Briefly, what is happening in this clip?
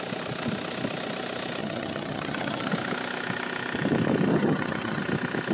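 Opel Y20DTH 2.0-litre four-cylinder turbodiesel running steadily at idle.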